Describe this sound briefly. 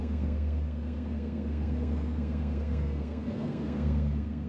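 Twin Mercury Verado 250 hp V8 outboard engines running steadily at slow trolling speed, a low drone that swells and dips, with water rushing along the hull.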